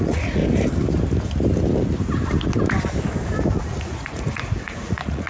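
Wind buffeting the microphone in uneven gusts, with faint distant voices. In the second half comes a run of short, high ticks.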